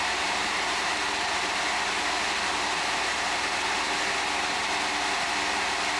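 Blower-style cooling fans of four GeForce GTX 480 graphics cards running flat out under a FurMark full load, with the GPUs at about 90 to 103 °C. The sound is a steady rushing whoosh with a faint hum beneath it.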